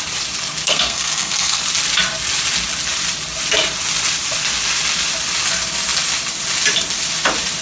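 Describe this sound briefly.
Food frying in a pan: a steady sizzle, with a handful of sharp knocks scattered through it.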